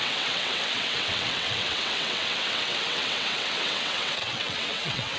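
Steady rushing of a small waterfall pouring over rocks into a pool.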